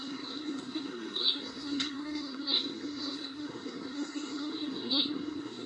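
Short high chirps every second or two, played through a television showing a cat-TV video of a mouse, over a steady low hum.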